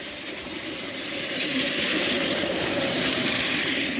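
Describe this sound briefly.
Battery-powered toy Shinkansen trains running on plastic track: a small electric motor whirring and plastic wheels rattling over the rails.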